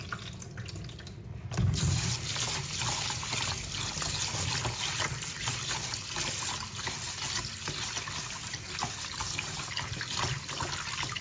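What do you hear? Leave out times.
Tap water running and splashing into a stainless steel bowl of rice as the grains are washed by hand.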